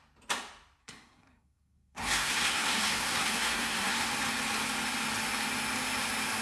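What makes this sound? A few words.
food processor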